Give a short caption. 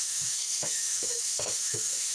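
Wooden spoon stirring and scraping chopped onion and garlic around a stainless steel frying pan, with many short irregular knocks of the spoon on the pan over a steady sizzle of the onions and garlic sautéing in olive oil.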